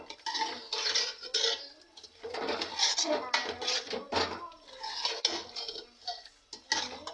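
A metal spoon scraping and knocking against the sides and bottom of a metal cooking pot in quick, irregular strokes as chicken and potatoes are stirred and fried in a thick masala.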